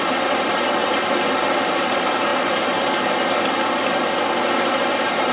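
Steady background hiss with a faint hum, room tone with no distinct sounds; a small tick near the end.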